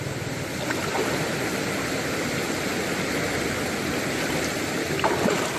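Steady rushing noise like flowing stream water, with a brief louder sound about five seconds in; it fades toward the end.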